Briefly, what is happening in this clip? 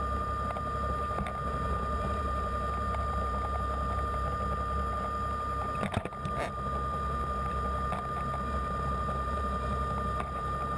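Underwater scooter (diver propulsion vehicle) motor running steadily underwater, a constant high whine over a low hum.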